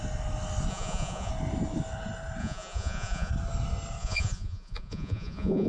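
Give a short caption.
Electric ducted fan of an Arrows L-39 radio-controlled model jet whining in flight.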